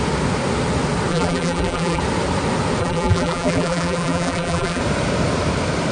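Water pouring over a low concrete weir and churning into white foam below: a steady, even rushing.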